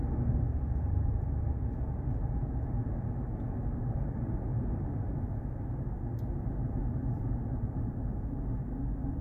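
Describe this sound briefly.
Steady low rumble of a car driving in city traffic, heard from inside the cabin.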